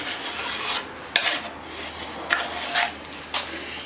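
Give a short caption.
Plastic spreader scraping and clacking against a mixing board loaded with TotalFair epoxy fairing compound: a run of short scrapes with sharp clicks.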